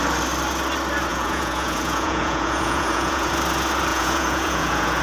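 Hitachi EX100WD wheeled excavator's diesel engine running steadily, at an even, unchanging speed.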